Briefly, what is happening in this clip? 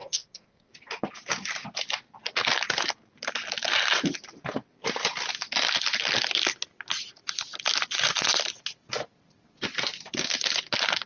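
Wrapping and card packs being torn open and handled, crinkling and tearing in irregular bursts of rustling with short pauses between them.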